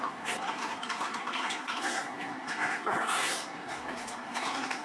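Pet rats shifting and scratching in a fleece bed: soft rustling with light, irregular clicks, and a louder rustle about three seconds in.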